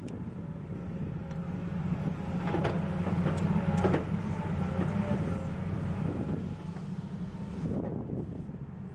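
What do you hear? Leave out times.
Komatsu hydraulic excavator working under load as it digs a drainage ditch.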